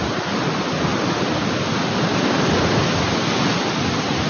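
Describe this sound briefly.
Surf breaking and washing below a rocky sea cliff: a steady, continuous rush of waves.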